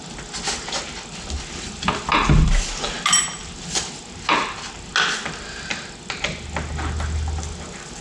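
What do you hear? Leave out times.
Screwdriver and hands working a hose clamp and hose on a lawn tractor's cooling system: faint, scattered clicks, scrapes and knocks of hand-tool work.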